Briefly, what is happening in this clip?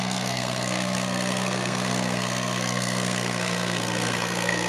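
Vintage Farmall tractor engine running steadily.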